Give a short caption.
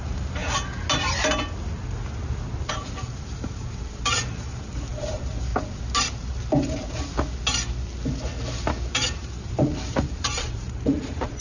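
Food frying on a street-toast griddle, with a metal spatula scraping and tapping the hot plate in sharp clicks scattered throughout. A steady low hum sits underneath.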